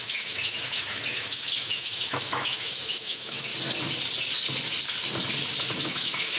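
Hot oil sizzling steadily in a pan as tofu pieces fry, with a short knock about two seconds in.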